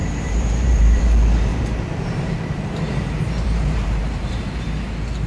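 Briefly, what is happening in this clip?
Wind buffeting the microphone.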